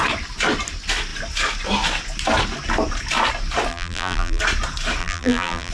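A wooden stick stirring a wet, stringy mix in a metal cooking pot: a rhythmic squelching scrape of strokes, about two a second.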